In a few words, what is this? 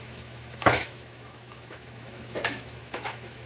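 cutlery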